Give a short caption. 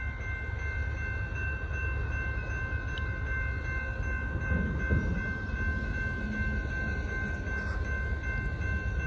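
Approaching train: a low rumble that grows slowly louder.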